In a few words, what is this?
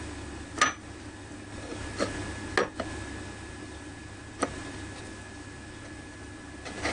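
dishes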